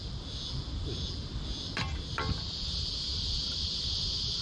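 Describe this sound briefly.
Steady high-pitched chorus of insects in the bush, with a scattering of sharp knocks or snaps.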